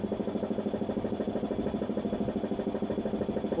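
Air compressor starting up suddenly and running with a steady, rapid, even pulsing and a thin high whine over it.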